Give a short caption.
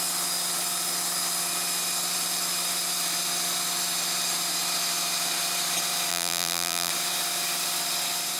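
Wood-Mizer LT35 portable band sawmill running steadily, a bright hiss over a held hum.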